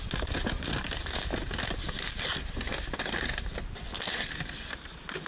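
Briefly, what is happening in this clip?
Paper instruction booklet being bent, turned and pressed flat by cloth-gloved hands.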